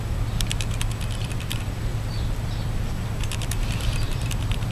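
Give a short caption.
Cat crunching dry kibble from a bowl: irregular bursts of small rapid clicks, over a steady low hum, with a few faint chirps.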